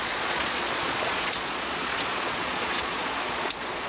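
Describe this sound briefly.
Steady rushing of running water, an even hiss, with scattered light clicks over it.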